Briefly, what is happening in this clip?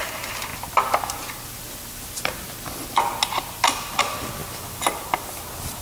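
Scattered sharp clicks and taps of a T-handle wrench working the skid-plate bolts on a dirt bike as they are run in and tightened, coming irregularly.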